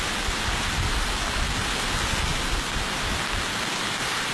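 Heavy rain falling steadily together with the rush of floodwater through the street, a continuous even hiss, with occasional low thumps.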